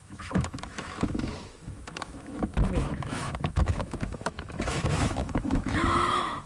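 Handling noise: the camera's microphone knocking and rubbing against clothing and couch cushions as it is moved about, in irregular bumps and scuffs. A brief pitched sound comes about six seconds in.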